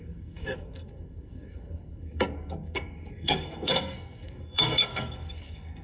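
Light metallic clinks and taps as a steel straight edge is set down and shifted across the face of a clutch intermediate plate, checking it for flatness. About eight short clicks, the loudest bunched in the second half.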